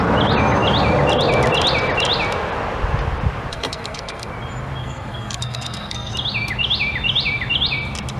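A songbird singing two phrases of about five quick repeated slurred whistles each, one in the first couple of seconds and one near the end, over steady outdoor background noise that swells briefly at the start.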